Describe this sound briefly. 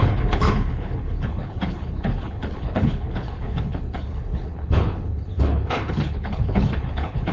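Irregular metallic clicks, ratcheting and clunks of tools and parts being worked as a seized tractor engine, a 1947 Case VAC four-cylinder, is forced to turn backwards. A steady low rumble runs underneath.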